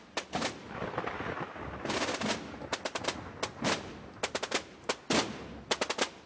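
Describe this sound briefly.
Holy Week tambores, snare-type drums beaten out of step by many players.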